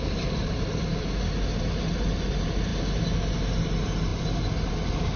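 Balkar combine harvester's engine and threshing machinery running steadily under load, a continuous low drone.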